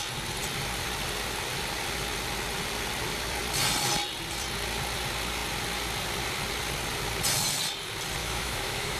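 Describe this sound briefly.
Table saw running steadily, its blade cutting the corners off small wooden blocks fed through a jig.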